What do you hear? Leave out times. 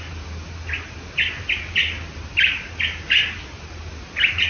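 Small forest birds chirping.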